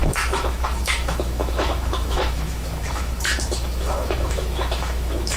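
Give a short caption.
Chewing and biting fried chicken, with irregular crunches and mouth clicks, over a steady low hum.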